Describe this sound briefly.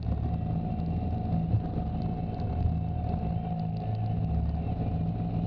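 ATV engine idling steadily close by, with a few brief knocks.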